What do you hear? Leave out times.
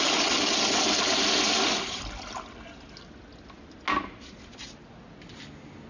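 Toilet with a commercial flushometer valve flushing.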